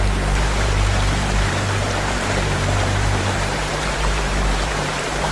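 Steady rush of flowing river water, with a low steady hum underneath.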